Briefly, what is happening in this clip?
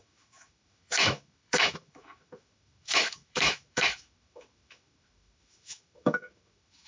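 Kitchen knife slicing through apple and knocking on a wooden cutting board: sharp knocks in clusters of two or three.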